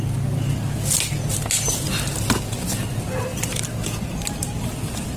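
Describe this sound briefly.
Cooking oil heating in a steel wok over a clay charcoal stove, with scattered faint ticks over a low steady hum.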